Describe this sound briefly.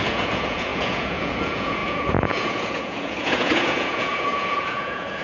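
Nagano Electric Railway 2100 series electric train (ex-JR East 253 series Narita Express) running slowly into an underground terminal platform, its steady running noise echoing in the enclosed station.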